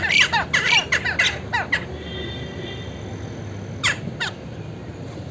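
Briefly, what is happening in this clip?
Mynas and crows calling over one another: harsh squawks, chatter and caws, thickest in three busy spells.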